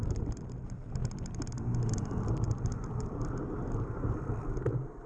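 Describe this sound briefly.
Mountain bike descending a dry, bumpy dirt trail at speed, heard from a camera on the bike: a steady low rumble of wind and rolling tyres with a constant clatter of small knocks and rattles from the bike over the rough ground.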